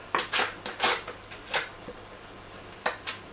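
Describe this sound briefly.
A knife slicing through a block of butter in its paper wrapper: about five short, faint scrapes and rustles.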